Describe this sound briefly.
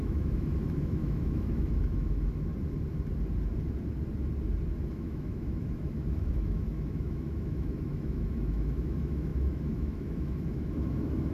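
Cabin noise of a Southwest Boeing 737 taxiing: a steady low rumble from the jet engines at low taxi thrust and the aircraft rolling along, with a faint steady whine above it.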